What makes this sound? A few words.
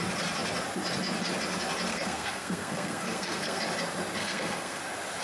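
scratchcard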